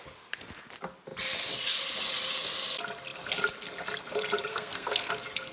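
Kitchen tap turned on after a few light knocks, water running hard into a stainless steel sink, then splashing unevenly as hands are rubbed and washed under the stream.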